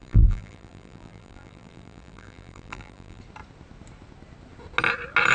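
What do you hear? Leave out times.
Handling noise from hands working on an RC buggy's engine.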